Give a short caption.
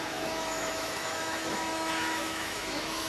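Steady hum and rushing air of workshop machinery running, with a few constant tones over the noise.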